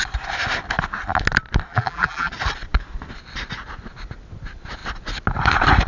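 Tall dry grass swishing and crackling against the camera as it pushes through the cover, with sharp snaps of stems, loudest about two seconds in and again near the end.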